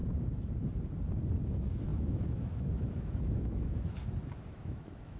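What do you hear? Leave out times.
Wind buffeting the microphone over the steady wash of surf breaking on the shore.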